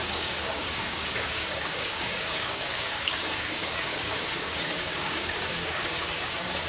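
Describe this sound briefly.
Steady hiss of heavy rain, with a few small clicks from eating mussels.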